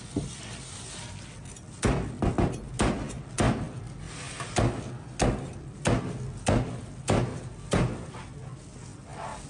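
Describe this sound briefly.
Knife chopping on a cutting board: scattered single strokes.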